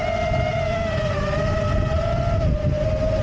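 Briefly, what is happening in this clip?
FPV quadcopter's electric motors and propellers whining steadily, the pitch wavering slightly with throttle, over low wind rumble on the onboard microphone.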